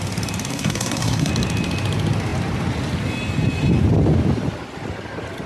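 Roadside street noise: a steady low rumble of traffic, swelling louder for a moment about three and a half seconds in.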